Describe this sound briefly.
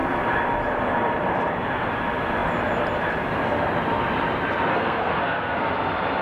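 Boeing 747-400's four Pratt & Whitney PW4056 turbofans on landing approach.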